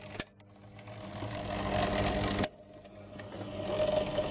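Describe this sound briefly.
NSM GP Minibox jukebox record-changer mechanism running: a motor whirring with clicks and clatter from its gears and racks. It pauses and starts again several times as the mechanism cycles.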